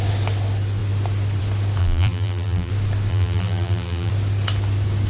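A few faint, scattered clicks and taps of small plastic toy pieces being handled and fitted together, over a steady low hum.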